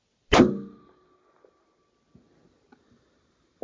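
A single .300 WSM rifle shot about half a second in: a sharp, loud blast that dies away over about half a second. A few faint clicks follow, and near the end a short faint ping comes in at the time the bullet's strike on the 800-yard steel plate would be heard.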